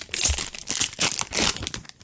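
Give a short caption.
The foil wrapper of a Magic.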